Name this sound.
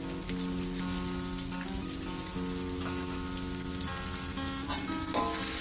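frying food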